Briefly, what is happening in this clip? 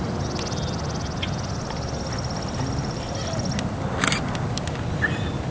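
Soft hoofbeats of a horse trotting on an arena's sand footing.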